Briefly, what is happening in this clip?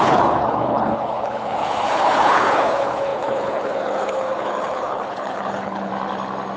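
Highway traffic passing close by.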